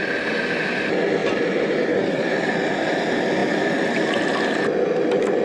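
Camp stove burner running steadily as hot water is poured from a saucepan into a plastic water bottle. The hiss thins about four and a half seconds in, and a few light clicks follow as the bottle's lid is screwed on.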